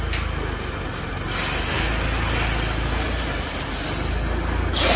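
LonKing forklift engine running steadily as the loaded truck climbs a steel mobile yard ramp, a low rumble throughout, with a short hiss near the end.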